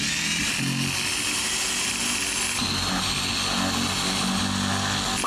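Electric hand drill running at speed, boring a hole through a motorcycle helmet's shell. It starts abruptly, and its whine shifts in pitch about two and a half seconds in and again near the end.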